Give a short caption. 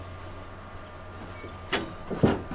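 Solectrac electric tractor moving off: a steady high whine from its electric drive.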